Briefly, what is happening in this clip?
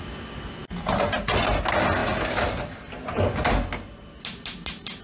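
Metal drawer of a gas stove's fish grill clattering as it is pushed shut.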